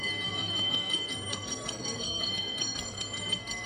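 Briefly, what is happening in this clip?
San Francisco cable car bell rung in a fast, continuous rhythmic pattern: a contest-style bell-ringing performance. Rapid strokes keep its ringing tones sounding without a break.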